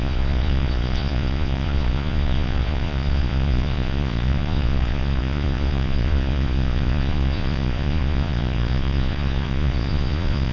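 Water from a broken water main flowing steadily across the yard in a continuous rushing stream.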